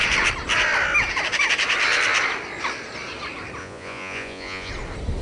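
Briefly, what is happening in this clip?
Crows cawing and magpies chattering.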